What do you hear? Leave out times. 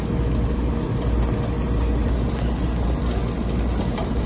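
Pork stew's soy-sauce braising liquid bubbling at a steady boil in the pan, a low continuous sound with many faint small pops.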